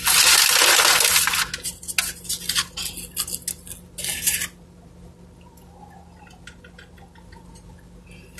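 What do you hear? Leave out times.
Close-up eating of tortilla chips.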